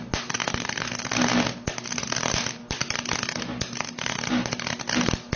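Flux-cored welding arc crackling and spattering as ER5356 aluminum wire is fed from a Powerhouse welder, breaking off and restarting a few times, with a steady hum underneath. It is a rough, sputtering arc with wire that the owner finds will not weld aluminum well on this machine.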